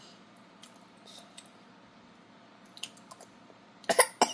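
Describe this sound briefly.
Toddler eating rice soup with a metal spoon from a stainless steel bowl: faint small clicks and mouth sounds.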